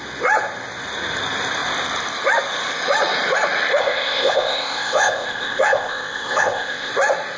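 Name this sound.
dog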